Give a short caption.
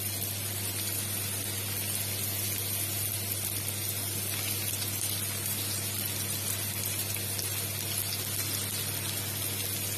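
Breadcrumb-coated chicken strips sizzling in hot vegetable oil in a frying pan.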